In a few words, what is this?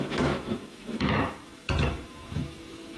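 hammer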